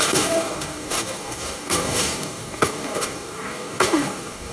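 A long-handled hoe chopping into wet mud and earth: about six short, separate strikes, spaced unevenly about a second apart.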